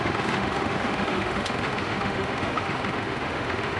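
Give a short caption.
Farm tractor's diesel engine running steadily at idle, driving the sprayer pump for the paint mix in the tank.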